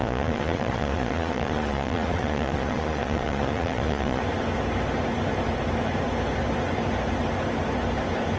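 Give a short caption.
Semi truck's diesel engine idling steadily, with an even low pulse and no change in speed.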